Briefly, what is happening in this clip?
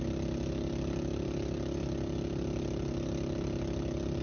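Small engine of a motorized bangka running steadily and loudly.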